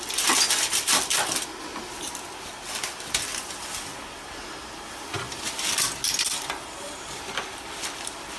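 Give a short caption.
Handling noise as a foil-wrapped brisket is lifted off a metal sheet pan and bundled in a cloth towel: crinkling foil and rustling fabric with a few light clicks and knocks.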